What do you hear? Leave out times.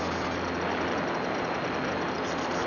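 Cessna 182 Skylane's piston engine and propeller droning steadily in flight, with rushing air noise and a low, even hum.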